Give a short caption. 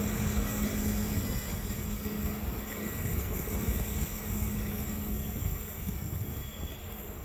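Double-deck passenger coaches rolling away on the rails as the train departs, a steady rumble with a constant hum that slowly fades as it recedes.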